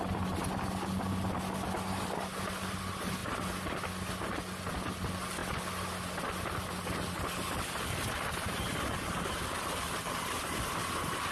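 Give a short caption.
Suzuki DF20A four-stroke EFI outboard, a two-cylinder 20 hp motor, running steadily at speed and pushing a small boat through choppy water.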